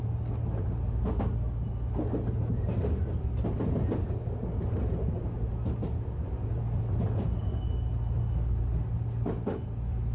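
Enshu Railway 2000 series electric train running, heard from the cab: a steady low hum with irregular clicks and knocks of the wheels over rail joints and points. A brief high squeal sounds about eight seconds in.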